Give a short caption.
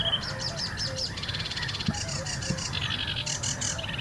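Sedge warbler singing: long runs of fast chattering trills and rapidly repeated high notes, broken by brief pauses.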